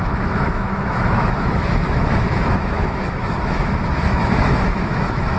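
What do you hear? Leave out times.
Steady road and wind noise inside a car cruising at highway speed: tyre rumble and a rush of wind, with no distinct events.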